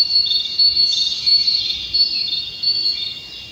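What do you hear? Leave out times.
Insects chirping faintly in high-pitched, rhythmic pulses.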